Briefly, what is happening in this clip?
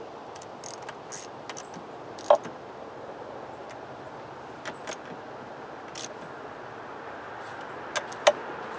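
Irregular metallic clicks and clinks from a small ratchet wrench and bolts while fastening a voltage regulator and its metal cover plate on an outboard motor, two of them sharper and ringing briefly.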